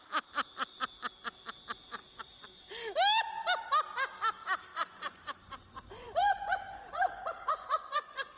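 A woman laughing loudly and theatrically in long runs of rapid 'ha-ha-ha' pulses, about five a second. About two and a half seconds in, a fresh burst of laughter starts with the pitch swooping up and down on each pulse.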